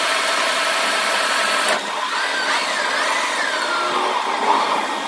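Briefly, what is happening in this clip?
Metal lathe cutting an M47 × 3 mm thread into a C45 steel workpiece in repeated passes.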